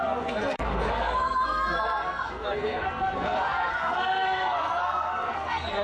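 Several people's voices chattering and calling out at once, overlapping, around a football pitch.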